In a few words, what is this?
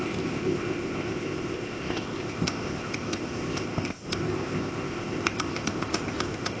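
switch button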